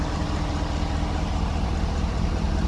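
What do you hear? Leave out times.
Ram pickup truck's engine idling steadily.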